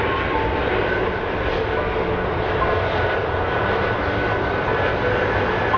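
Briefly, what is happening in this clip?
McDonnell Douglas MD-90's rear-mounted IAE V2500 turbofans running steadily as the jet rolls along the runway: an even rush of jet engine noise.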